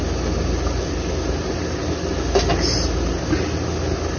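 Water boiling steadily in a rice cooker under an aluminium steamer tray, a steady low sound. About two and a half seconds in, a light knock as a plastic puto mold is set down on the perforated tray.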